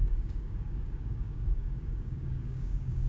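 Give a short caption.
Road and engine noise inside the cabin of a moving Dacia Logan: a steady low rumble, with a few brief knocks along the way.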